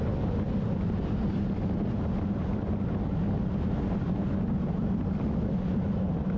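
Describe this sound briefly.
Motorcycle riding along with steady engine and road noise, while an emergency siren sounds off and on.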